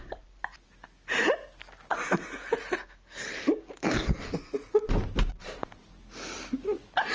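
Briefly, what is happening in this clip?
Breathless laughter and gasps in short bursts, with a few low bumps from the handheld camera being carried.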